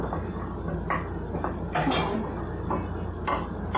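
Wooden spatula stirring sliced mushrooms and onions in a skillet, knocking against the pan about five times at uneven intervals over a low steady hum.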